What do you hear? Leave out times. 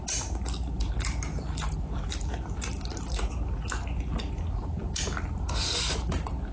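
Close-miked wet chewing of cheesy baked spaghetti, broken by many short sharp clicks.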